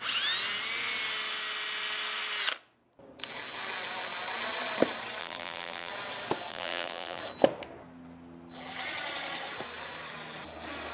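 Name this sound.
power tool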